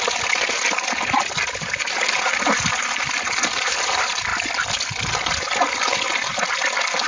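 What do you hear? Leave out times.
A flock of domestic ducks dabbling in a tub of watery feed: continuous wet slurping, bill-clattering and splashing as many bills sift the water at once.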